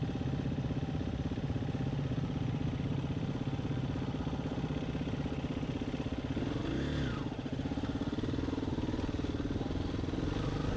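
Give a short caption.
Dirt bike engine running steadily while riding.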